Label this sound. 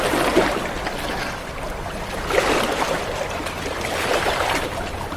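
waves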